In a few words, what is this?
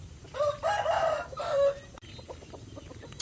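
rooster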